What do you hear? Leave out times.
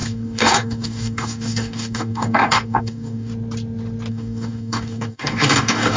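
Scattered light clicks and knocks of kitchen handling, among them a steel kitchen knife being set down on a plastic cutting board, over a steady electrical hum.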